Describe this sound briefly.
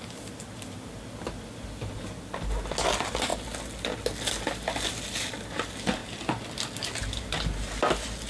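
Foil wrapper of a trading-card pack crinkling and tearing as it is opened by hand, in two spells of crackling.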